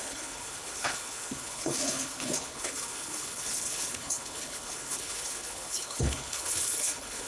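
Hands working a date-paste candy on ceramic plates: scattered light knocks and clinks, then a single loud dull thump about six seconds in, followed by a fine crackling rustle as the ball is rolled in chopped nuts.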